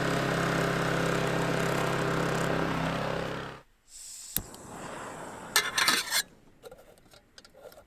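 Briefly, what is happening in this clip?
Small Honda inverter generator running steadily.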